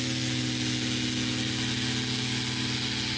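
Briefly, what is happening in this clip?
Paramotor engine and propeller running steadily.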